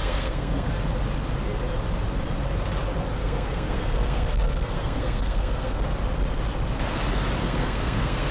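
A tour boat under way: a loud, steady low rumble of engine, water rushing past the hull and wind buffeting the microphone. The higher hiss eases off about half a second in and comes back near the end.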